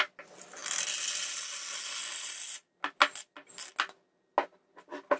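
White vinegar pouring out of a steel hydraulic cylinder tube into a plastic bucket for about two seconds, then a scatter of sharp clicks as copper BBs drop out of the tube into the bucket.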